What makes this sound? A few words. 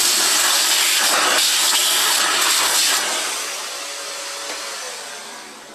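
milling machine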